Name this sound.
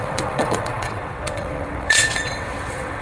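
clink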